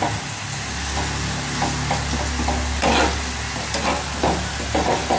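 Sliced onions deep-frying in oil with a steady sizzle, nearly done and crisp. A wire-mesh spider strainer stirs them, giving a few short scrapes and taps against the pan, the clearest about two and a half seconds in.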